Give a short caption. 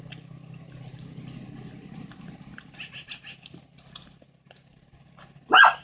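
A dog barking, unseen.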